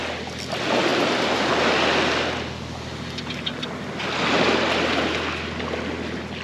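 Small bay waves washing up on a sandy beach at the water's edge, the rush swelling and fading twice, about three and a half seconds apart.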